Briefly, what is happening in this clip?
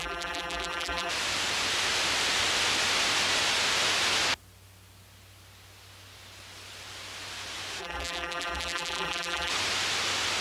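High-frequency test noise from a Dolby Stereo theatre listening test film.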